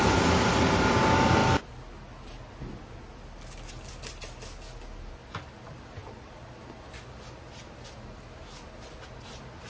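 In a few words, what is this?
belt sander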